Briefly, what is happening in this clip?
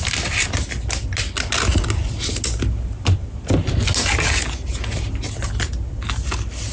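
Trading cards being handled and sorted by hand on a wooden table: faint, scattered flicks, slides and soft taps of card stock, with light crinkling of a foil pack wrapper.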